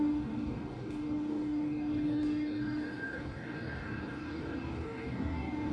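Loud, steady mechanical rumble and hiss with several sustained whining tones; the strongest, lowest tone drops out partway and returns near the end.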